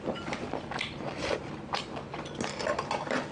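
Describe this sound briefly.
Close-up eating sounds of people chewing and biting steamed seafood, with many small irregular clicks and smacks.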